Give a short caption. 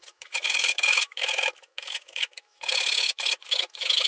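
Hand-held wood rasp scraping along the edge of a pallet-wood board, rounding it off in repeated back-and-forth strokes.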